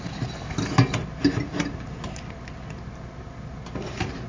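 Cheesecloth full of strained Greek yogurt being handled and lifted out of a stainless-steel mesh strainer over a pot: faint rustling with scattered light clicks and taps, most of them in the first two seconds.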